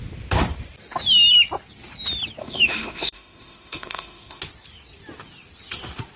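Chickens clucking, with one heavy thud just before them and a few sharp knocks afterwards.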